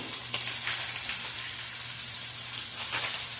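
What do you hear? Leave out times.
Strips of carne asada steak frying in a nonstick skillet: a steady sizzle with a few small pops.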